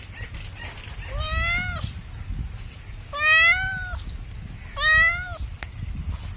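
A domestic cat meowing three times, each meow rising and then falling slightly in pitch; the middle meow is the loudest.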